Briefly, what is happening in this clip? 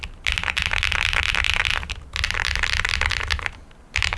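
Fast typing on an XVX K75 PRO aluminium mechanical keyboard with XVX Medium purple switches and double-shot PBT keycaps. Dense runs of keystrokes are broken by short pauses.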